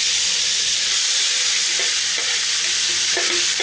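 Chopped onion, scallion and peppers sizzling as they are scraped from a bowl into hot frying oil and chicken drippings in a pot. The sizzle surges about a second in, as the seasoning lands, and a few light taps and scrapes follow.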